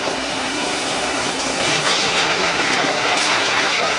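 JCB backhoe loader's diesel engine running steadily while its bucket scrapes and pushes gravel ballast on the railway track.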